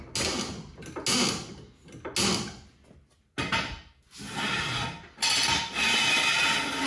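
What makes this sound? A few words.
floor jack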